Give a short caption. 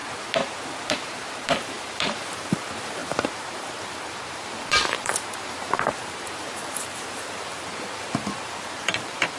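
Hot iron being hand-forged on a stone anvil with a stone hammer.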